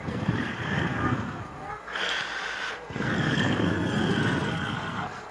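Two faint, low rushes of noise on the microphone, each about two seconds long, over faint distant sounds from the field.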